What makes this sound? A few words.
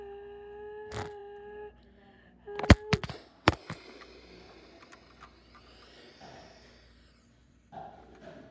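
toy car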